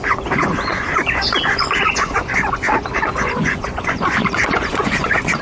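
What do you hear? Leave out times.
A group of ducks calling continually: many short, overlapping calls, some higher and chirp-like.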